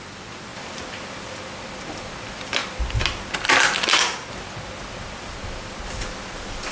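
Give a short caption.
A few short clicks and knocks from a silicone spatula against a parchment-lined metal baking pan while it spreads chocolate ganache.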